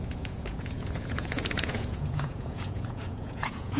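Small dog's claws clicking on a bare concrete floor as it scurries about, with a quick run of clicks about one and a half seconds in.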